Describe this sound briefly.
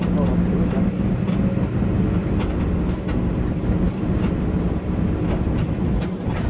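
Steady low engine drone and road noise inside a moving coach bus.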